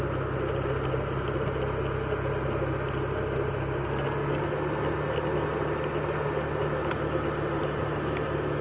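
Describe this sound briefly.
Motorcycle engine running steadily while riding at cruising speed, a constant low hum under road noise.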